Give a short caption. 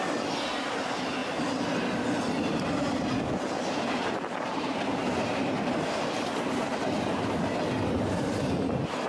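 Double-stack intermodal freight train, its container-laden well cars rolling past close by with a steady rumble and irregular clacking of wheels over the rail.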